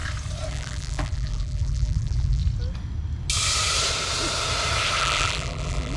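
Mongoose meat sizzling in hot ghee in a pan: faint crackling at first, then a loud sizzle that starts suddenly about halfway through and cuts off about two seconds later.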